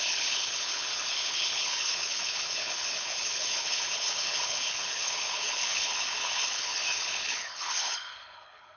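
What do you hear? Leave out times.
INGCO sliding miter saw running and cutting through wooden blocks.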